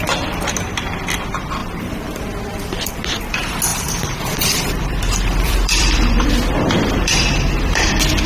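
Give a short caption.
Scattered light metallic clicks and clinks of a screwdriver and a headlight's slotted metal bracket being handled at an e-bike's front fork.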